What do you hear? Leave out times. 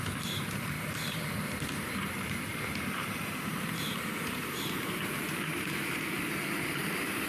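H0-scale model trams running on the layout: the small electric drive motors and wheels on the track make a steady running sound with frequent short clicks over rail joints and points.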